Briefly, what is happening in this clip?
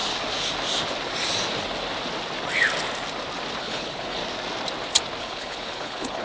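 Heavy rain falling steadily on the car's roof, heard from inside the car. A few sharp clicks and clinks come from a glass bottle and a steel cup being handled.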